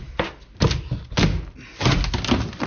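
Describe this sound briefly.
Demolition of a wall section: irregular knocks, thuds and cracking as material is struck and pried out, with scraping in between.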